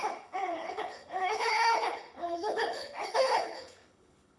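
High-pitched laughter in a run of short peals, dying away about four seconds in.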